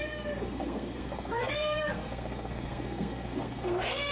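A cat meowing three times, each a short call that rises and falls in pitch, about two seconds apart.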